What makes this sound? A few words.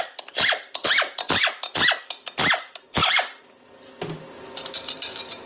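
transmission case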